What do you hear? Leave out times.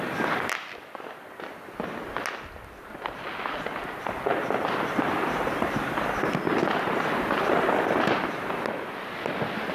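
Firecrackers and fireworks going off all around at once: a continuous crackle of rapid small pops that swells and fades.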